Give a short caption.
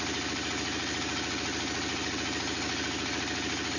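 Bandsaw sawmill's engine running steadily with an even, fast beat.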